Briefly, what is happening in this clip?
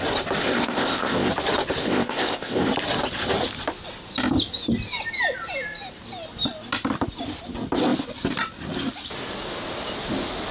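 Outdoor yard sounds: scattered taps and knocks.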